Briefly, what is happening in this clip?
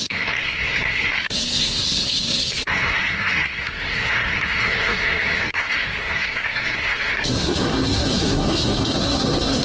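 Thunderstorm: rain falling steadily with thunder rumbling.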